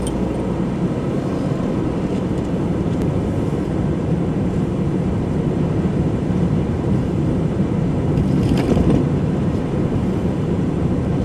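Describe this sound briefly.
Steady engine and tyre road noise of a car driving, heard from inside the cabin, growing slightly louder over the stretch.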